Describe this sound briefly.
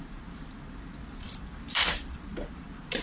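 Irregular sharp taps and knocks of a cat pouncing on and batting a plush clownfish toy across a hard floor.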